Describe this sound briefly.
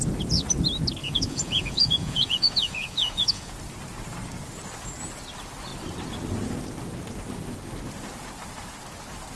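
Thunder rolling over steady rain.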